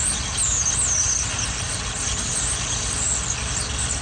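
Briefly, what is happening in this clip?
Hot air rework gun blowing onto a surface-mount IC to melt its solder: a steady high airy hiss with wavering squealing whistles, over a low hum.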